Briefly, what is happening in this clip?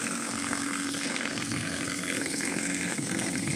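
Air-fed gypsum plaster spray gun blasting plaster onto a wall: a steady hiss of compressed air with an uneven low rumble from the plaster spattering out of the nozzle, over a faint steady machine hum.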